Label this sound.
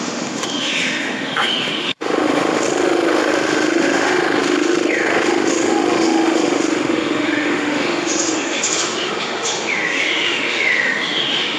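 animal calls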